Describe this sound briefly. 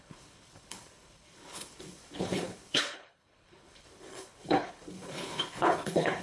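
Hand-tool handling on a wooden workbench while marking out plywood: a metal square and ruler set down and shifted, pencil scratching on the plywood, and irregular knocks and clatter in clusters.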